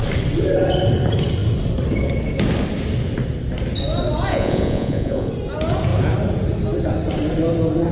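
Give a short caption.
Badminton play in a large, echoing gym: repeated sharp racket strikes on shuttlecocks, short squeaks of sneakers on the hardwood floor, and players' voices in the background.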